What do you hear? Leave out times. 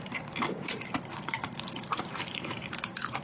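Close-up crunching and chewing of crispy battered, deep-fried jumbo shrimp.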